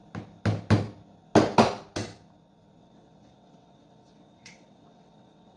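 A raw egg knocked six times against a hard edge to crack its shell, in two quick runs of three sharp knocks, followed by one faint click a couple of seconds later as the shell is pulled open.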